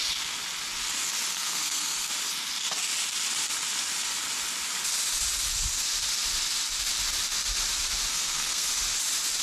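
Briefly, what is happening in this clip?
Thin slices of beef sizzling steadily on a small black iron griddle plate over a tabletop grill.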